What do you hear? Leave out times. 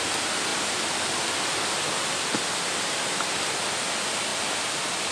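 Steady rush of a headwater stream running over rocks, with a few faint knocks.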